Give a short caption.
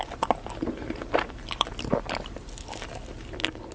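Close-miked eating sounds: a person biting and chewing ice cream, a rapid scatter of short mouth clicks and crunches.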